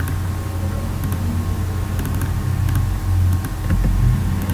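Computer keyboard keys tapped in scattered clicks, a few at a time with pauses between, over a steady low hum.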